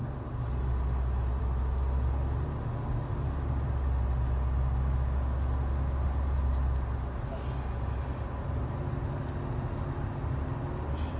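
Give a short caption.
Inside a car's cabin, the low rumble of the engine and tyres as the car pulls away and drives on.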